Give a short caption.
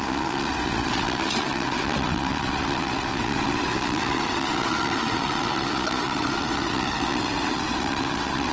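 JCB backhoe loader's diesel engine running steadily as its backhoe arm digs soil, the drone swelling slightly a few times, with a few brief clicks.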